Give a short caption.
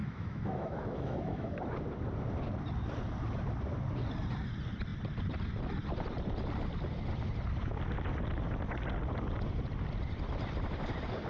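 Steady, loud wind buffeting on the microphone, with water rushing past the hulls of a Tornado catamaran under sail.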